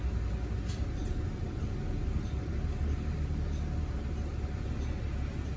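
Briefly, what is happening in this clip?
Cabin sound of a 2018 Nova Bus LFS hybrid-electric bus running.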